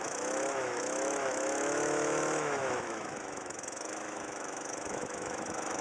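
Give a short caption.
Craftsman push mower's 2003 5.5 hp Tecumseh single-cylinder four-stroke engine pull-started.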